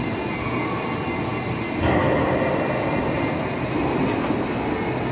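TR80 floor deck roll forming machine running, steel sheet rumbling steadily through its forming rollers. About one and a half seconds in it gets louder for a second or so, with a high metallic squeal.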